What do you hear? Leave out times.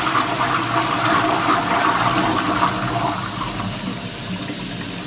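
1980s Armitage Shanks toilet pan in a public toilet being flushed. A few faint knocks come first.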